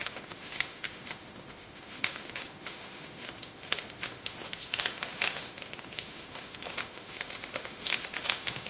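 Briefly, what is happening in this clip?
Kraft paper crinkling and crackling under the fingers as a many-layered origami model is folded and pressed into creases, with irregular sharp crackles throughout.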